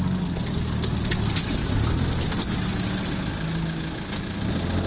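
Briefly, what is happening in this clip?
UAZ off-roader's engine revving up and down under load as it drives through creek water and deep mud, with muddy water churning and splashing. Several sharp knocks stand out.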